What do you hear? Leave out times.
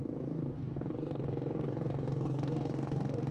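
Engines of stopped trucks and buses idling with a steady low hum.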